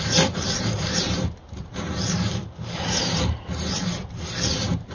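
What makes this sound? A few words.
knife sharpening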